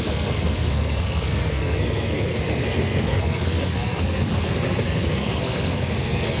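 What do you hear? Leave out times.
Freight train boxcars rolling past at close range: a steady rumble of steel wheels on the rails, with no horn sounding.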